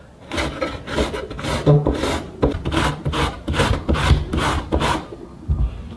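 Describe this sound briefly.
Zucchini being grated on a metal box grater.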